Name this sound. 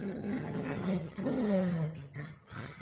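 dog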